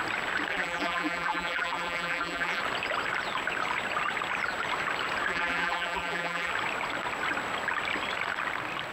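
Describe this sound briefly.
Shallow stream trickling and babbling over stones, faint and steady, with many small quick splashes and drips.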